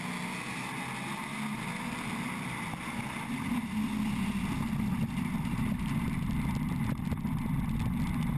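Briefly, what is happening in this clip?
Naturally aspirated small-block Chevy V8 of a sand drag jeep running at a steady throttle, heard close from a camera mounted on the car.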